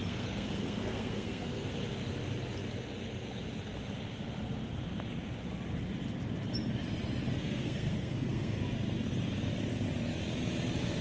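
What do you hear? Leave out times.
Road traffic.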